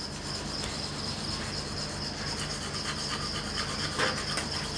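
Toothbrush scrubbing teeth in quick, rhythmic strokes, over a steady high-pitched trill of crickets.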